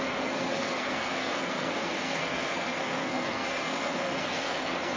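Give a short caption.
Grob 109B motor gliders' piston engines and propellers running steadily in flight.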